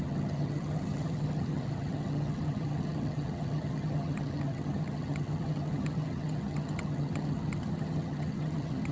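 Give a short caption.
Steady, loud cabin noise of an airliner in flight: its jet engines and the rushing airflow, heard from a window seat while the plane descends on approach.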